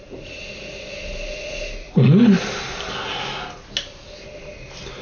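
Whisky being nosed from tasting glasses: quiet sniffing and breathing over the glass, with a short appreciative 'mm' hum about two seconds in, the loudest sound. A small click a couple of seconds later.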